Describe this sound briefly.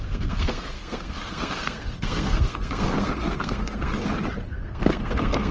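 Mountain bike riding down a rough dirt trail: a steady rush of wind and tyre noise with a continual clatter of the bike over the ground.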